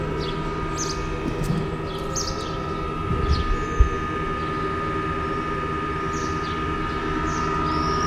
Sound effects > Other mechanisms, engines, machines
250629 Albi advertisement Billboard - Sound exploration MKE600
Subject : Exploring the different recording angles of a billboard. Date YMD : 2025 June 29 Sunday Morning (07h30-08h30) Location : Albi 81000 Tarn Occitanie France. Sennheiser MKE600 with stock windcover P48, no filter. Weather : Sunny no wind/cloud. Processing : Trimmed in Audacity. Notes : There’s “Pause Guitare” being installed. So you may hear construction work in the background. Tips : With the handheld nature of it all. You may want to add a HPF even if only 30-40hz.
Shotgun-mic, Outdoor, Sunday, Tarn, Occitanie, billboard, Early-morning, fan, MKE600, Sound-exploration, Hypercardioid, France, Morning, Albi, bill-board, 2025, June, 81000, City